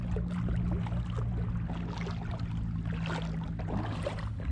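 Shallow sea water sloshing and splashing around legs wading through it, in small irregular splashes, over a steady low hum.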